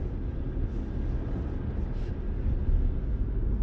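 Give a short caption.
A car driving, heard from inside the cabin: a steady low rumble of road and engine noise, with a few faint clicks.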